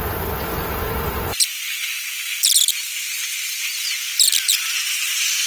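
A glass stirring rod spreading linseed-oil paint over cardboard. Faint hiss at first, then three short, high squeaky scrapes a second or two apart.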